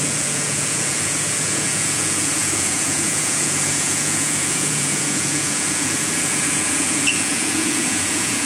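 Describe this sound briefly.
Electrodynamic vibration shaker table running a 75 g shaking test on a thermal weapon sight camera: a steady rushing noise with a low hum.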